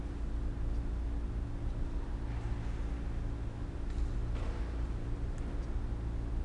*Best with headphones* : Respectful whispers, cell phones, camera shutters, creaky pews. Was *praying* that the very loud air conditioner would shut off, but it was 104 degrees Fahrenheit..
CA-14(quasi binaural) > Tascam DR100 MK2